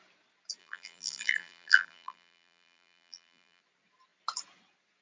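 Short clicks and clinks from a metal cocktail shaker, its strainer and the ice inside as a shaken cocktail is strained into a glass. Several come close together in the first two seconds, then another pair about four and a half seconds in.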